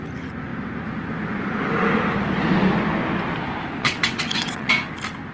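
A passing road vehicle swells and fades, loudest about two to three seconds in. About four seconds in, a metal spoon and fork clink against the plate several times in quick succession.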